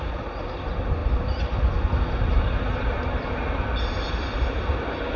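Class 91-propelled Mark 4 passenger train, led by its driving van trailer, running in along the track with a steady rumble. A high-pitched wheel squeal starts about three and a half seconds in.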